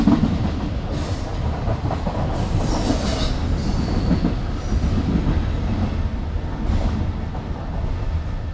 "Far soundwalk and soundtraintrip with break in the time of COVID19" Soundwalk
Chapter CXXII of Ascolto il tuo cuore, città. I listen to your heart, city
Thursday, September 24th, 2020. Walk + traintrip to a far destination; five months and thiteen days after the first soundwalk (March 10th) during the night of closure by the law of all the public places due to the epidemic of COVID19.
This path is part of a train round trip to Cuneo: I have recorded only the walk from my home to Porta Nuova rail station and the train line to Lingotto Station. This on both outward and return
Round trip where the two audio files are joined in a single file separated by a silence of 7 seconds.
first path: beginning at 7:00 a.m. end at 7:31 a.m., duration 30’53”
second path: beginning at 4:25 p.m. end al 5:02 p.m., duration 26’37”
Total duration of recording 00:56:37
As binaural recording is suggested headphones listening.
24 September 2020, 07:00